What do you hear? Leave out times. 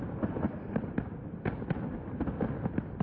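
Fireworks display heard from a distance, with shells bursting in frequent, irregular bangs over a steady rumble.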